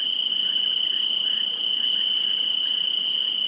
Dadia, Greece, crickets and bushcrickets in grape wineyard
greece, crickets, night
Soufli, Greece